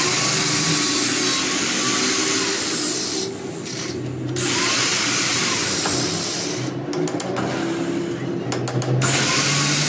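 Metal lathe running with its three-jaw chuck and steel workpiece spinning: a steady machine noise that drops away for about a second a little before the middle and turns choppy near the end.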